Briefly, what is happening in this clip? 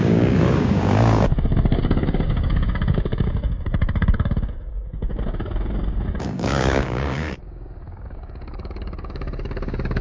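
Racing ATV (quad) engines running and revving as the quads pass on a dirt course, heard as a string of short clips, each swelling and fading, with abrupt cuts between them.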